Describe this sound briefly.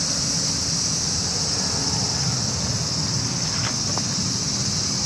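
Steady high-pitched chorus of insects shrilling, over a steady low rumble.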